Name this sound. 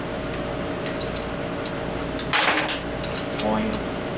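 hand tool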